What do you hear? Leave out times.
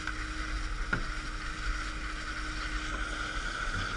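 Working boat at sea.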